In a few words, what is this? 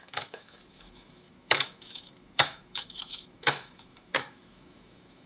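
plastic sheet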